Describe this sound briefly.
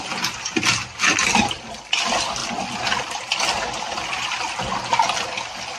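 Ice water and floating ice chunks sloshing and swirling as a hand stirs them in a chest freezer.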